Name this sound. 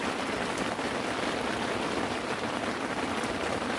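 rain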